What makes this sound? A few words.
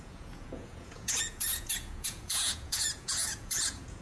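hamster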